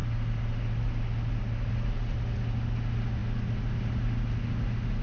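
Cab interior sound of an M1008 CUCV military truck's 6.2-litre V8 diesel pulling it along at a steady cruise: a steady low drone with road noise underneath and no change in engine speed.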